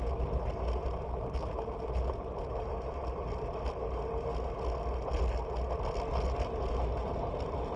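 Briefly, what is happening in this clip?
Steady wind rumble on a bicycle's handlebar-mounted camera while riding, mixed with tyre and road noise from the bike rolling over asphalt.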